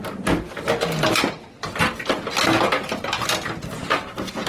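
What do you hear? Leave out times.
Gloved hands handling a desktop PC's power-supply cable bundle inside the sheet-metal case: scattered clicks and knocks from the plastic connectors, with brief rustling and scraping of wires and gloves against the chassis.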